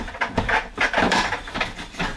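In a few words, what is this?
door blind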